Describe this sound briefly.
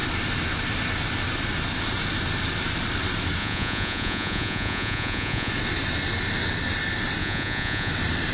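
Helicopter turbine engines running with a loud, steady high whine over a low rotor hum.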